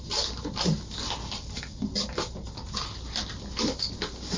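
Fabric blood pressure cuff being wrapped and pressed around an ankle: faint, irregular rustles and crackles of the cuff material under the hands, over a steady low hum.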